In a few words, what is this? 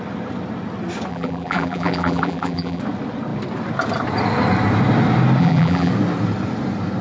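car interior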